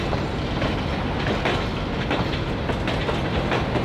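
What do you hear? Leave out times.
Passenger train cars rolling through station trackwork, the wheels clicking over rail joints and points.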